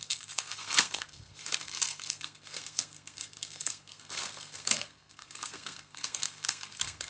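Thin plastic snack packet crinkling and crackling as it is cut open with scissors and handled while its contents are pulled out, in irregular sharp crackles, the loudest about a second in and near five seconds. A faint low steady hum lies underneath.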